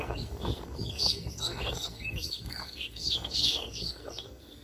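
Small birds chirping: a busy run of short, high chirps over a low steady rumble.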